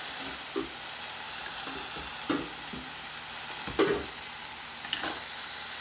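Floured beef roast sizzling steadily in hot olive oil in a Ninja Speedi pot on its sear setting, with a few light knocks.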